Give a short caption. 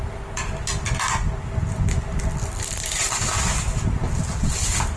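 Clear plastic shrink wrap crinkling and crackling as it is cut with scissors and peeled off a tablet box.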